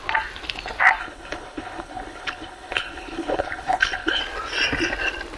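Close-miked mouth sounds of a man eating pork and rice: chewing with short wet smacks and clicks scattered unevenly throughout, the loudest about a second in.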